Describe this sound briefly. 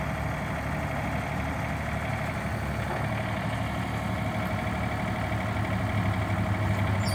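TYM T394 compact tractor's diesel engine running steadily as the tractor is driven slowly.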